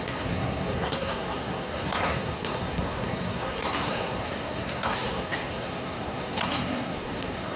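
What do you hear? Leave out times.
Badminton rackets striking the shuttlecock in a long doubles rally.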